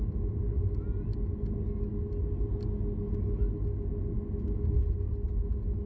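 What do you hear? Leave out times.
Cabin sound of a Boeing 737 MAX 8 taxiing: a steady low rumble from the airframe, wheels and CFM LEAP-1B engines at low thrust.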